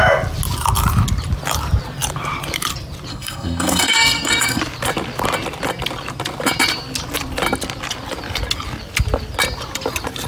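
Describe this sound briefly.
Chickens clucking and a rooster crowing.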